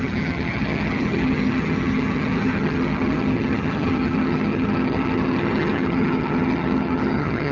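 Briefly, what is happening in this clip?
A motorcycle engine running steadily while being ridden, with road noise.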